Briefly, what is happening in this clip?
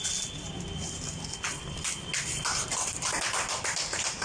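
Scattered hand clapping from a small group of people, irregular sharp claps coming in two spells.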